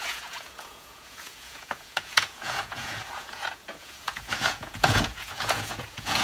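Scattered small clicks, knocks and rustling scrapes of handling a cordless drill's spare battery, its charger and lead, busiest near the end.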